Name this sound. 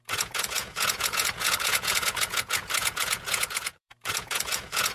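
typewriter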